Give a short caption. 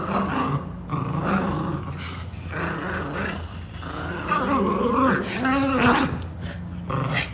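Two miniature pinschers growling as they play tug-of-war over a rubber ring toy.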